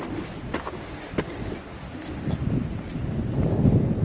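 Wind buffeting the microphone as a rough, uneven low rumble, with a few scattered light clicks.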